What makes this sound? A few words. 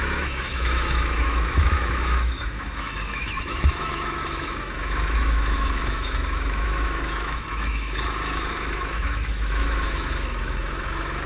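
go-kart engine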